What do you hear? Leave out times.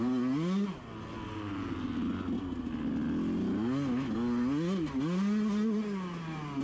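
Yamaha YZ125 125cc two-stroke dirt bike engine being ridden hard, revving up and dropping back again and again, its pitch climbing and falling with each burst of throttle.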